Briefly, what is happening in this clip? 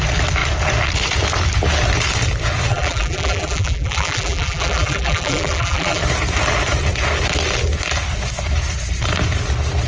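Blocks of gym chalk coated in Holi colour powder being crushed by fingers: a dense, continuous crunching and crumbling with many sharp cracks as the chalk breaks into powder, over a low steady hum.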